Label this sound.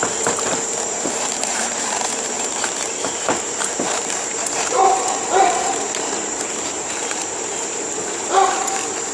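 horse hooves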